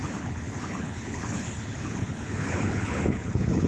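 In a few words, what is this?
passing train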